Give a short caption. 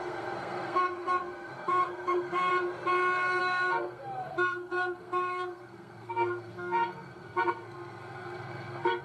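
Car and truck horns honking repeatedly as vehicles drive past.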